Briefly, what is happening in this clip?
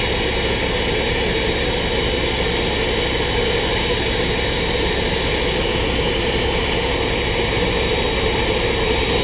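Boeing 777-200ER's twin GE90 turbofan engines running together on the ground during an engine run-up: a steady roar with whines that rise slowly in pitch as the engines spool up, getting gradually louder.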